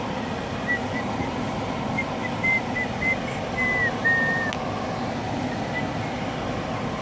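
Steady road noise inside a moving car. From about half a second in, someone whistles a faint tune of short notes that ends in two longer ones, followed by a single sharp click about four and a half seconds in.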